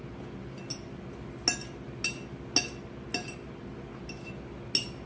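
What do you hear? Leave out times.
A utensil clinking against a dish over and over, each strike ringing at the same pitch.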